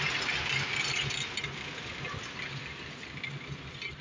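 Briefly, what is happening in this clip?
Engine of the road-surfacing machinery running at a steady low pitch, gradually fading.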